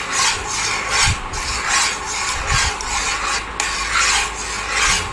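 A utensil scraping around the bottom of a stainless steel pot while stirring black grass jelly mixture that is starting to thicken. It makes a rhythmic rasping creak at about two strokes a second.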